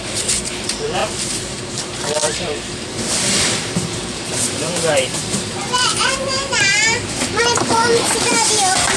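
A toddler babbling and calling out in short high-pitched sounds, over a faint steady hum. A sharp knock near the end is the loudest sound.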